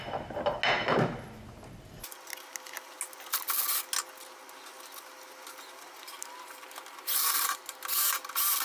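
Two loud clacks of the surge protector's cover being handled, then a cordless drill/driver running in short bursts as it drives the cover screws home: one brief run about three and a half seconds in and three quick runs near the end.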